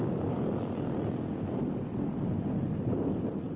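Rally motorcycle engines droning steadily in the distance.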